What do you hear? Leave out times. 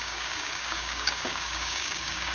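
Insect larvae deep-frying in hot oil in a steel wok.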